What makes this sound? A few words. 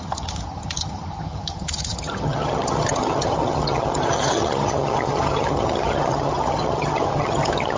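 river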